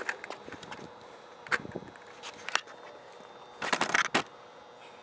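Skateboard knocks and clacks: the board hitting the ground and ramp, sharp snaps about one and a half and two and a half seconds in, then a louder rough burst of about half a second just after three and a half seconds in, like wheels or a truck scraping over the ramp or rail.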